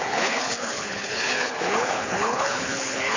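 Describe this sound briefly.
Several racing snowmobiles' two-stroke engines revving hard, several at once, their pitch rising and falling over and over as the sleds race through the turns.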